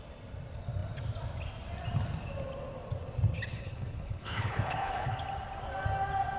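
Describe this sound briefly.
Floorball game in a large echoing sports hall: repeated sharp clacks of sticks and the plastic ball, with players' shouts and calls.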